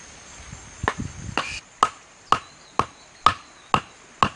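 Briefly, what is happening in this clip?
Wooden mallet striking a wooden stake, driving it into the dirt.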